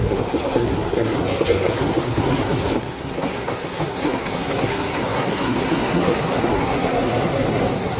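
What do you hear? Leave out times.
Bangladesh Railway diesel locomotive running past close by.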